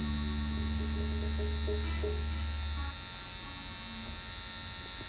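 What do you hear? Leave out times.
Electric tattoo machine buzzing steadily as it lines a freehand design into skin with a 9-round-liner needle.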